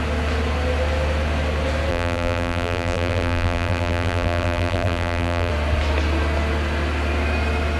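John Deere 1210E forwarder's diesel engine running steadily with a low hum while the machine drives along carrying long logs in its crane grapple. There are two faint dull knocks, about a third and two-thirds of the way in.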